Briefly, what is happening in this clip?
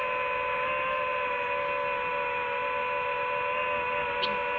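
DJI FPV drone's motors and propellers whining steadily in flight, a hum of several tones at once.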